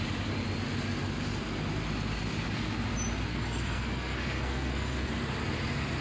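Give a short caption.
Roadside traffic: the engines of a heavy tanker truck and passing cars running close by, a steady low rumble throughout, with voices mixed in.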